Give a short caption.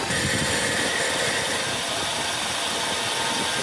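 Metal lathe running, its chuck turning a boring bar that cuts into a hole in a cast tractor differential case.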